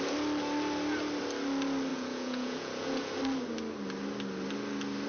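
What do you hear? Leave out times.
Pulling truck's engine at full throttle during a pull.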